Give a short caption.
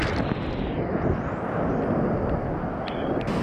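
Flooded river's whitewater rushing loudly all around a kayak running the rapids, with short splashes from the paddle strokes.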